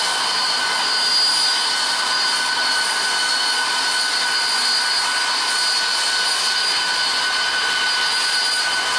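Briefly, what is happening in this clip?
Railway snow blower running steadily: a constant rushing noise with a high, steady whine over it.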